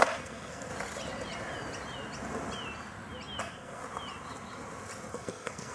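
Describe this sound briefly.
Skateboard on concrete.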